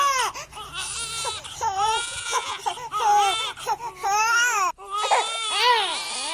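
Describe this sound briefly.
Infant crying: repeated wailing cries that rise and fall in pitch.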